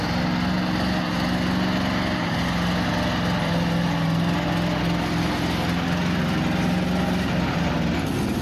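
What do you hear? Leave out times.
Heavy six-wheel-drive army truck engines (ZIL-131 and Ural type) labouring off-road, the engine note rising and falling as they pull through snow and mud.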